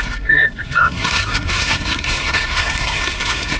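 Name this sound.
whistling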